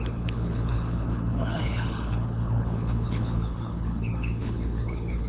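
Outdoor ambience: a steady low rumble with faint, short bird chirps repeating through it and a few light clicks.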